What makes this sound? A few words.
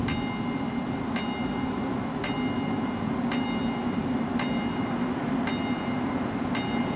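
crossing bell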